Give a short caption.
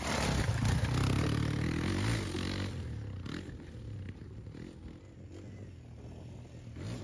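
Kawasaki KLX230RS dirt bike being ridden off-road, its 233cc air-cooled single-cylinder four-stroke engine pitch rising and falling with the throttle.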